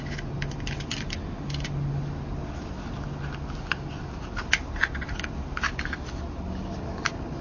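Scattered small clicks and light taps, about a dozen, from a Grendel P12 pistol's polymer frame and steel trigger bar being handled and fitted together.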